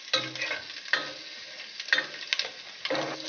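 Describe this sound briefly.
Pork pieces sizzling in hot oil in a pot as they brown, while a spoon stirs them, with frequent clicks and scrapes against the pot.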